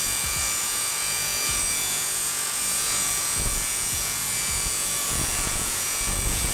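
Table saw running with its blade cutting through a metal diamond-tread plate: a steady, loud, high-pitched screech with several whining tones over the hiss of the cut.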